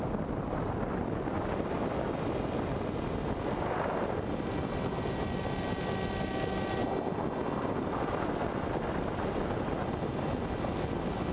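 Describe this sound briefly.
Wind rushing over a Multiplex EasyStar RC glider's onboard camera in flight.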